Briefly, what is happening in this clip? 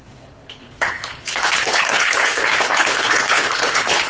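Audience applause.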